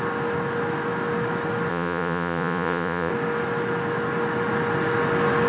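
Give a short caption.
Steady outdoor city hum of traffic and machinery, with one held mid-pitched tone, growing slowly louder.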